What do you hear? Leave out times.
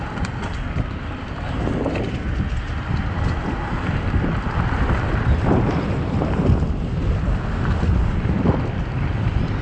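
Wind noise on the microphone of a mountain bike descending a dirt singletrack, over the steady rumble of the tyres rolling on the dirt, with scattered small knocks from the bike over the ground.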